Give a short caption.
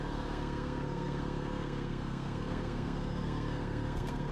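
Kawasaki KLR 250's single-cylinder four-stroke engine running while riding slowly along a dirt trail.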